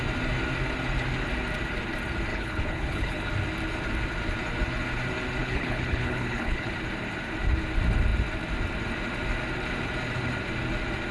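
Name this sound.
cable car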